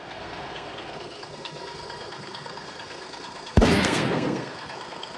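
Steady engine-like rumble around a burning car attended by firefighters. About three and a half seconds in, a sudden loud blast dies away over about a second.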